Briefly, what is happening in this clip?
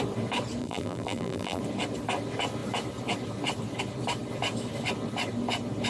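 Chinese cleaver chopping on a bamboo cutting board, making quick, evenly spaced cuts through folded tofu skin.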